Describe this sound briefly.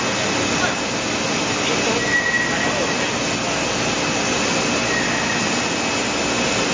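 Steady running noise from a Mazak Megaturn vertical turning lathe.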